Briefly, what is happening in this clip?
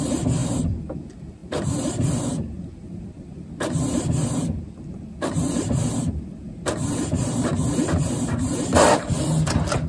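Colour inkjet printer printing a full-page colour sheet.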